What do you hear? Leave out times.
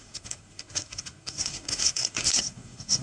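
Light clicks, taps and rustles of trading cards and plastic card holders being handled, with a card being slid into a sleeve.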